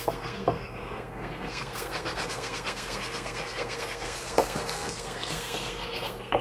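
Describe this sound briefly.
A chalk pastel stick scratching and rubbing on paper in small strokes as a small figure is coloured in. A few light ticks of the stick against the paper are scattered through it, over a faint steady hum.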